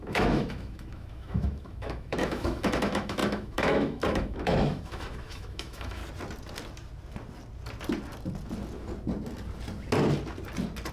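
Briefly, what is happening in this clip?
Large cardboard shipping box being cut open and handled: irregular knocks, thumps and scraping of cardboard.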